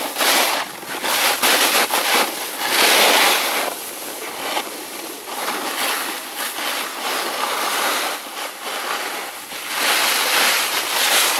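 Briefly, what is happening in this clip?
Snowboard sliding and carving over snow.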